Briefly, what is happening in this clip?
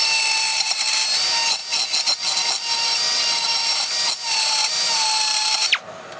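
Carbide burr in a handheld rotary tool cutting into cast aluminum, a steady high whine whose pitch wavers as the burr loads and unloads, with intermittent chatter from pressing the burr too hard.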